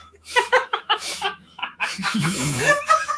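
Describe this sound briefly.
Breathy laughter and chuckling, mixed with a few indistinct half-spoken sounds.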